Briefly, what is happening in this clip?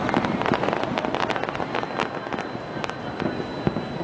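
Fireworks display: shells bursting in a dense, rapid run of sharp bangs and crackles.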